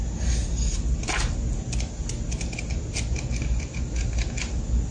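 Shrink-wrapped comic books being handled: plastic wrap and paper crinkling and rustling, with a run of quick light clicks and ticks in the second half.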